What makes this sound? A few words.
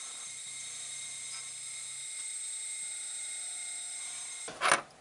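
CNC router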